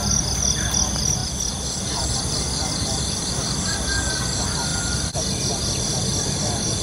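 Insects in the grass chirring in high, evenly repeating pulses, with a few short faint chirps and a low rumble underneath.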